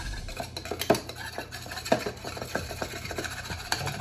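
Wire whisk beating an oil and soy sauce mixture in a small bowl: a quick, uneven run of clinks and scrapes of the wires against the bowl, with a few louder knocks.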